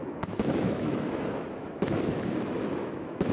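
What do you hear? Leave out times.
Spartan 64-shot compound firework cake firing a steady barrage of aerial shells.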